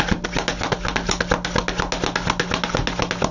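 A deck of tarot cards being shuffled by hand: a rapid run of crisp card-on-card clicks, about eight a second, stopping just before the end.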